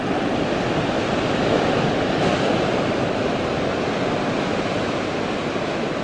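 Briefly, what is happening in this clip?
Sea waves breaking and washing against a rocky shore, with wind on the microphone.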